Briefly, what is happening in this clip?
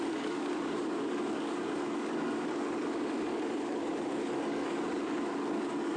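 Riding lawn mower's engine running steadily as the mower drives across the yard.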